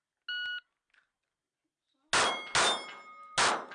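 A shot timer's short start beep, then three 9mm pistol shots from a Canik TP9SFX in the second half, two quickly and a third under a second later, each followed by steel targets ringing from the hits.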